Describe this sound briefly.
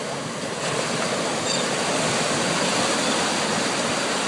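Small waves breaking and washing up a sandy beach.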